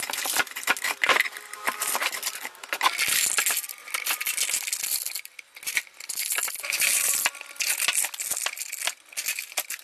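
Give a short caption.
Clear packing tape being peeled off the cured epoxy-filled corners of a wooden box, a dense irregular crackling and ripping.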